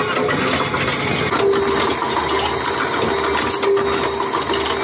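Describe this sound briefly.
Flywheel-driven mechanical power press running with a steady hum.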